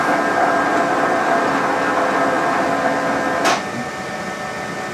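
Zebra ZXP Series 8 card printer feeding a cleaning card through itself and scrubbing its rollers: a steady mechanical whirr of the feed motors. A click comes at the start and another a little under four seconds in, after which it drops to a quieter hum.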